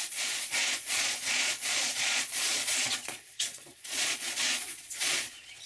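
Handsaw cutting through a foam block, back-and-forth strokes at about two to three a second. After about three seconds the strokes grow weaker and sparser, and they stop shortly before the end.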